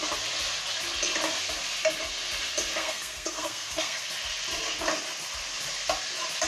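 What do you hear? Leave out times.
Shaved deli bacon sizzling in hot oil in a frying pan, with a spoon scraping and clicking against the pan at irregular intervals as the bacon is stirred.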